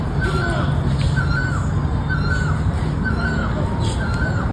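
A bird calling over and over, one short call about once a second, over a steady low hum. The sound cuts out for an instant near the end.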